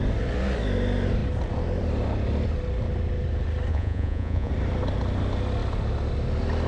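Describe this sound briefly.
BMW F800GS adventure motorcycle's parallel-twin engine running while riding.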